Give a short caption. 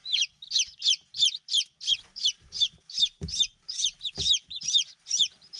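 Five-day-old chicks peeping steadily.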